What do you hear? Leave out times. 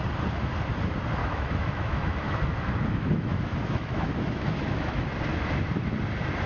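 Pair of Class 37 diesel locomotives with English Electric V12 engines running past at close range, their engines and wheels growing loudest as they pass.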